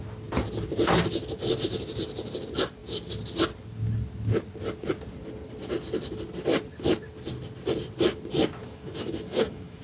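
Graphite pencil scratching faintly on drawing paper in many quick, short, irregular strokes, laying in feathery hair texture.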